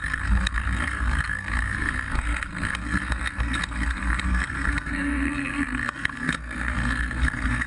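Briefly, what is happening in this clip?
Mountain bike riding fast over a dirt trail, heard from a bike-mounted action camera: a steady low rumble of tyres and wind buffeting the microphone, with scattered small rattles and knocks from the bike on the rough ground.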